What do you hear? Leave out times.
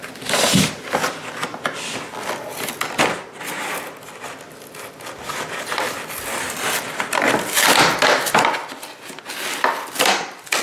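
Clear plastic toy packaging crinkling and crackling in irregular bursts as it is handled and pulled open.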